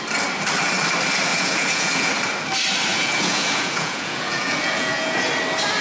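Train moving along a station platform: a steady running noise with thin, high, whining tones, and a brief louder rush about three seconds in.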